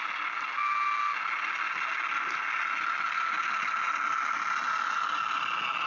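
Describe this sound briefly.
Class 08 diesel shunter engine sound from a Bachmann 08 model's DCC sound decoder, played through its small speaker as the loco runs with its wagons.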